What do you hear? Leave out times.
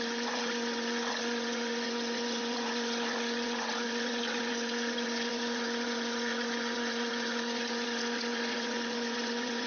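Steady electric hum of small running motor equipment with a high hiss behind it, and a few short, faint clicks of scissors snipping tomato leaves.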